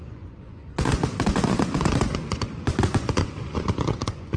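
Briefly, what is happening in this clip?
Aerial fireworks display.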